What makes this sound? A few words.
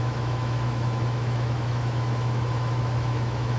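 shotgun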